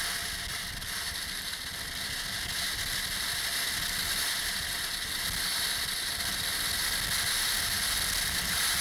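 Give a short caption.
Motorcycle engine running under way.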